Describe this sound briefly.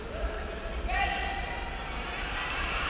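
Indistinct voices of people talking in a cave chamber, with no clear words, over a low rumble.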